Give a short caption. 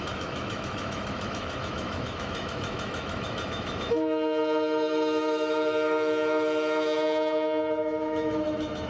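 CN diesel freight locomotive sounding its multi-chime air horn for a level crossing as it approaches: two long blasts of a steady chord.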